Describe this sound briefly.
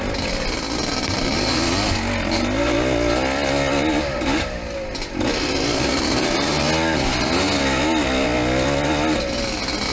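Yamaha IT 200 two-stroke dirt bike engine being ridden hard off-road, its revs rising and falling over and over, with short drops as the throttle is shut, along with rattling and scraping.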